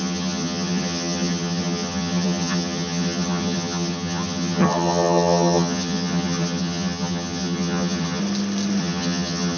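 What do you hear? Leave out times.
Haier top-load washing machine spinning a load of towels while spray-rinsing: a steady hiss of water jetting onto the spinning tub over a constant low hum.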